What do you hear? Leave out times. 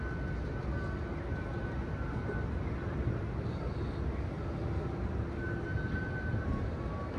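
Steady low rumble of city traffic around an outdoor escalator that is running, with a faint thin whine that comes and goes.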